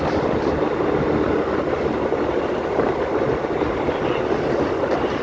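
Steady travelling noise from a moving road vehicle: engine hum and road noise, with wind rushing over the microphone.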